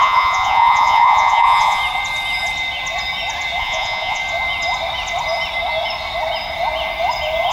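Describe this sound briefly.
Northern grey gibbons singing.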